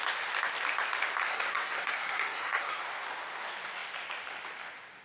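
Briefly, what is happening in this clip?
Audience applauding in an ice rink.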